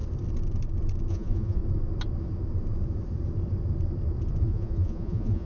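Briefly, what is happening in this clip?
Steady low rumble of a moving car's road and engine noise heard inside the cabin, with a few light clicks.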